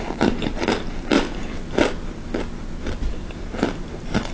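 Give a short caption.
Chunks of boiled-and-baked cornstarch brick being bitten into and crunched in a crunch test.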